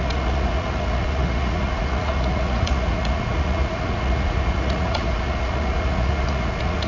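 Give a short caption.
Steady electrical hum and room noise, with a few faint sharp clicks scattered through it as an allen wrench backs out a Stratocaster truss rod nut whose socket is partly stripped.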